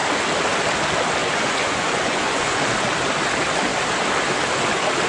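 Swift, shallow mountain stream rushing over boulders and small rapids: a steady, unbroken rush of water.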